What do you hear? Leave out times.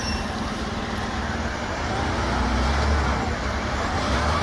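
Diesel engine of a tractor-drawn aerial ladder fire truck (Spartan ERV MetroStar/LTC 100' TDA) running with a steady low rumble.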